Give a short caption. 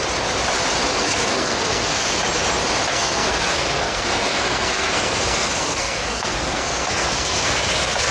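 Freight wagons rolling past close by: a steady rumble and rattle of steel wheels on the rails, broken by irregular sharp clacks as the wheels cross rail joints.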